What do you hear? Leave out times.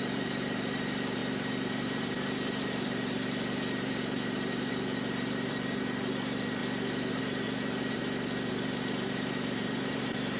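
Ride-on lawn tractor's engine running at a steady speed as the tractor drives along.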